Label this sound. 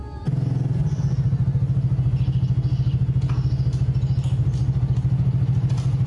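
motorcycle engine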